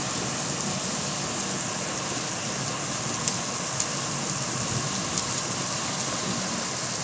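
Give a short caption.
Heavy rain pouring steadily onto pavement and roofs in a downpour, with low rumbles of thunder now and then.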